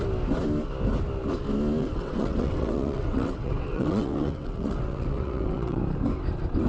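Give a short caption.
Yamaha dirt bike engine running under way on a trail, its revs rising and falling as it is ridden, close to the mic.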